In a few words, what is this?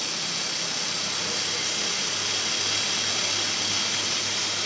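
background hiss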